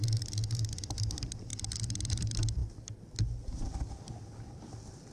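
Conventional fishing reel being cranked hard to bring up a hooked rock cod: a fast clicking whir over a low rumble, stopping about two and a half seconds in, followed by a few scattered clicks.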